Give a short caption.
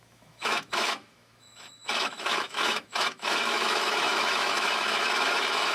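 Cordless drill with a 31/64-inch bit boring through a truck's steel frame rail, run in bursts.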